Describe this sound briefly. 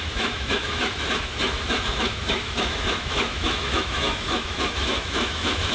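Peppercorn A1 Pacific steam locomotive 60163 Tornado's three-cylinder exhaust beating as it pulls away with its train, the chuffs steadily quickening as it gains speed. Steam hisses under the beats.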